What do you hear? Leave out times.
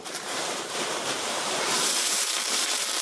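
Cold day-old cooked rice hitting hot peanut oil in a carbon steel wok, sizzling and crackling.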